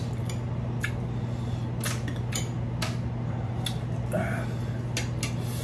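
Metal fork and spoon clinking and scraping against a ceramic plate while eating, a scattering of short clicks about once or twice a second. A steady low hum runs underneath.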